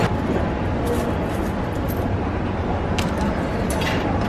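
Steady low background hum in a parking garage, with a few sharp clicks around the parking pay machine.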